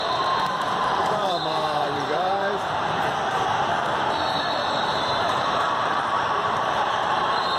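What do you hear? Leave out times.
Gym-hall din during a youth basketball game: many voices chattering and calling over basketballs bouncing, with short high squeaks now and then.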